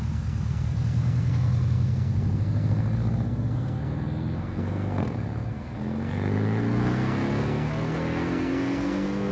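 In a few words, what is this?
car exhaust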